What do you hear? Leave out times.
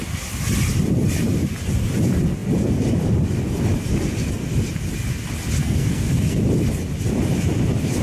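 Heavy wind buffeting the microphone over a DR class 52.80 steam locomotive moving slowly and hissing steam from its cylinders.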